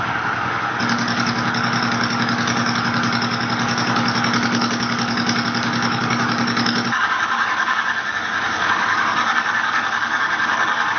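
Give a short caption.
Metal lathe running steadily while a turning tool cuts an aluminium bronze bar, throwing small chips.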